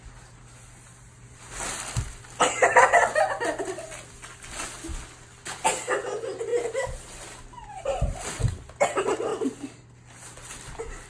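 A child giggling in short bursts, along with the rustle of a strip of brown packing paper being dragged and flapped across carpet for a kitten to chase.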